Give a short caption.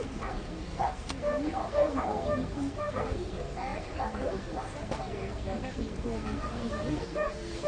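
Puppies barking now and then over the indistinct chatter of several people.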